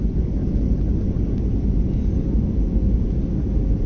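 Steady low rumble of an airliner's engines and rushing air, heard inside the passenger cabin during the landing approach, with a faint steady hum above it.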